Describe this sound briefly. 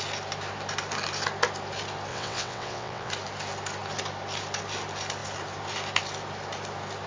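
Paper being handled: irregular rustles and light clicks.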